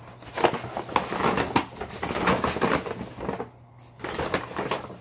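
Rustling and clattering of hands rummaging through a bag of yarn and craft things, with a short lull a little before four seconds in.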